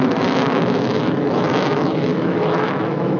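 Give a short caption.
Grumman F-14 Tomcat's twin jet engines heard from the ground as the fighter flies a steep banking turn.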